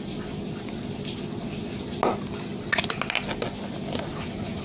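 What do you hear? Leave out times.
Plastic Easter egg being pulled open.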